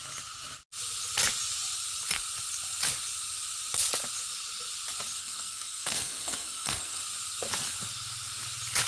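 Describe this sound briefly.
A steady, high-pitched insect drone with a few short bird chirps, over soft rustling and crunching of soil and dry leaves underfoot and under hand.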